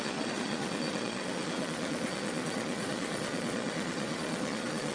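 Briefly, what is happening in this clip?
Roll-forming machinery running as steel rim strip is drawn through its rollers, a steady mechanical hum.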